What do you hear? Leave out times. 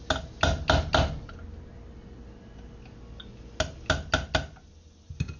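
Ball-peen hammer tapping a steel pin punch to drive a roll pin into a stainless steel AR-15 gas block: two quick runs of four sharp metallic taps.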